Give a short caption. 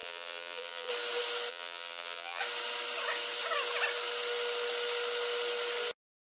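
Drill press running with a steady hum and one held mid-pitched tone as its bit bores into a plywood plate.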